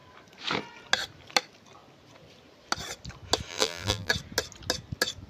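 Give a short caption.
Close-up eating sounds: a mouthful of noodles slurped and chewed.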